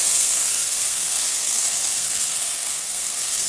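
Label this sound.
steam locomotive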